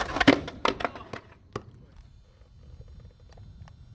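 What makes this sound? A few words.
skateboard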